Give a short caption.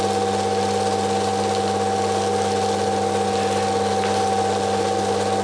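Film projector running with a steady, unchanging mechanical hum.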